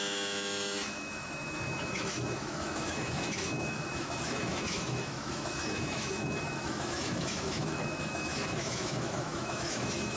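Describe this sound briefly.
Fully automatic rotary-index screen printing machine running in production.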